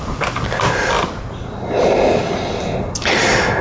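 A man breathing close to the microphone, with a short sharp click about a second in. There are two soft breaths, and the second, near the end, is louder and brighter.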